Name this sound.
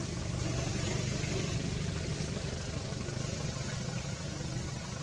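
engine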